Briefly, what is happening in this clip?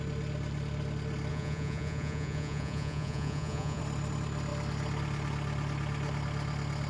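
Farm diesel engines running steadily at a constant speed: a two-wheel walking tractor close by, with a Kubota rice combine harvester working alongside.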